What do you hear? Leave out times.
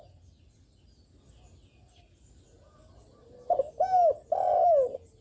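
Spotted dove cooing.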